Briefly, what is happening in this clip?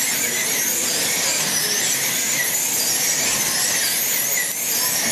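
Wing-class slot cars racing round a multi-lane track. Their small electric motors make many high-pitched whines that rise and fall over and over as the cars speed up and brake through the corners.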